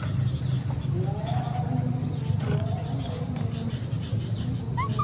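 Steady high-pitched insect drone over a constant low rumbling hum, with a few faint short calls in the middle and two brief rising chirps near the end.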